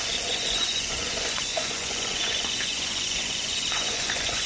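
Crickets and other night insects trilling in a steady, high, pulsing chorus, with a few faint clicks.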